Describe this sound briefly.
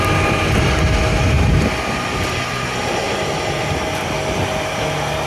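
John Deere X9 combine with a MacDon draper header running while harvesting.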